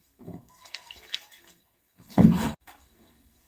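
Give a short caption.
Bread dough kneaded by hand in a metal basin.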